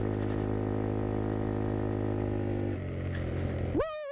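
Small motorcycle engine of a Motrac M5 supermoto running at a steady pitch while riding a rough dirt track, easing off about three seconds in. About four seconds in comes a loud cry from the rider as the bike goes over a big bump, rising fast and then falling with a shaky pitch.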